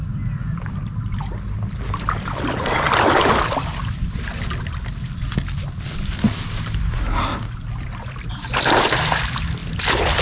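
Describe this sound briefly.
Water splashing and sloshing in the shallows as a hooked pike of about 70 cm is brought in to the bank.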